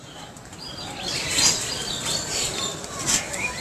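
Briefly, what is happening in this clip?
Birds chirping, with a series of short sweeping calls over a steady background hiss.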